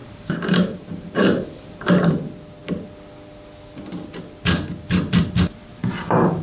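Metal shear parts being reassembled by hand: a string of about ten short clinks and knocks from painted steel linkage parts and a bolt and nut being handled and fitted, some set against the wooden workbench. The loudest knock comes about five and a half seconds in.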